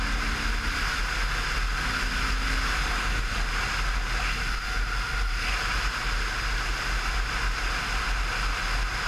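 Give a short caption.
Honda VTX1300 V-twin engine rumbling at low speed.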